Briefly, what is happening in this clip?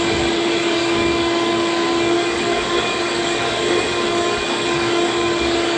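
Shop vacuum running steadily with a constant humming pitch as its hose sucks debris off a boat's floor.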